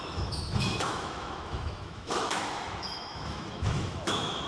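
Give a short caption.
A squash rally.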